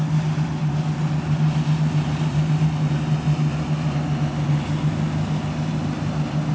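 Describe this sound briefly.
Motorboat engines running steadily as a boat passes through the inlet: a constant low drone.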